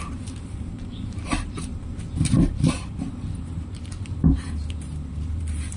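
Cleaver chopping pickled bird's eye chilies on a wooden cutting board: a handful of separate knocks of the blade on the board, the loudest about two and a half and four seconds in.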